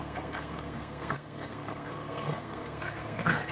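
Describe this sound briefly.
Two Lhasa Apso dogs play-wrestling, making a few short dog noises.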